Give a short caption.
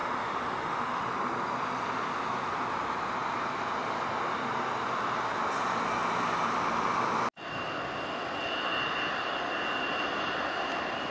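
Steady jet airliner engine noise.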